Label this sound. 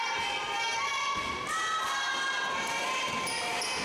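crowd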